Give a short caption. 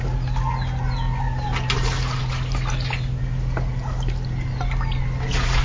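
Liquid batter trickling and dripping while being poured, with faint bird chirps and a steady low hum underneath.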